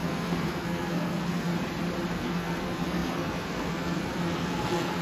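Kawasaki R211 subway train standing at an underground platform with a steady hum, then near the end a rising whine from its traction motors as it starts to pull out.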